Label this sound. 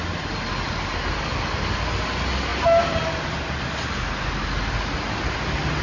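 diesel locomotive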